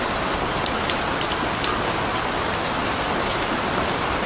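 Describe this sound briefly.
Gentle, steady rain hissing evenly, with scattered single drops ticking sharply on top.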